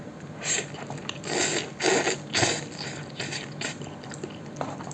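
A person eating instant cup noodles with chopsticks: a run of short slurps and mouth noises, mostly in the first three and a half seconds, with chewing after.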